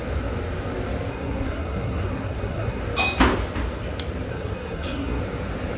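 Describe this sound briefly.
Metal utensils clicking and clinking against a bowl, about seven sharp knocks spread through, as scissors cut a whole squid and chopsticks and a spoon work the bowl, over a steady low hum.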